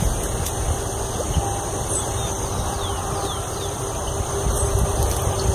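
Outdoor ambience: a steady, high insect drone, a few short falling chirps, and a low rumble of wind on the microphone.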